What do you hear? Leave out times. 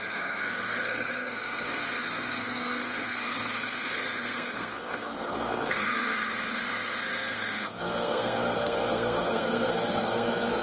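Small bench belt sander grinding a high-carbon steel knife blade held against the running belt, a steady grinding hiss. Its tone changes a few times.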